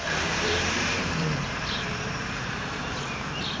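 Outdoor street ambience: a steady wash of traffic noise with faint voices mixed in, starting abruptly at the cut.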